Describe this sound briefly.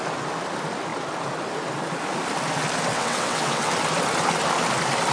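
Fast river water rushing over boulders in a steady, even hiss.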